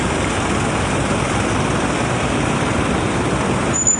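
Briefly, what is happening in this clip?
Steady city street traffic noise from road vehicles.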